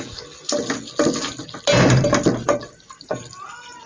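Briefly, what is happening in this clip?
An aluminium cooking pot being handled.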